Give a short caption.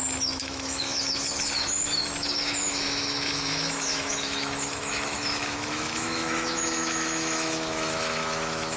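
Motor of a radio-controlled model Cessna 177 Cardinal droning steadily in flight.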